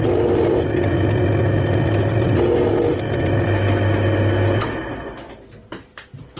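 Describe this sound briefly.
Emco metal lathe running while a single-point HSS tool cuts an external thread.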